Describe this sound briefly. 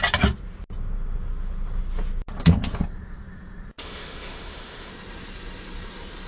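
A burger patty frying in a pan, sizzling steadily.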